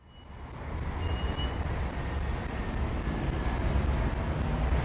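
Steady low rumble with an even hiss, fading in from silence over about the first second, with a few faint, short, high chirps above it.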